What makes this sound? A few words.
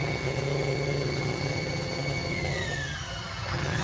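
diesel engine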